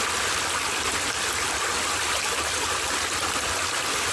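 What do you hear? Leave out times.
Shallow rocky stream flowing steadily over stones and small drops.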